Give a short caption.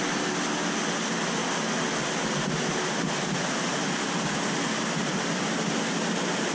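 Steady hiss with a faint hum from running aquarium equipment: pumps, moving water and fans.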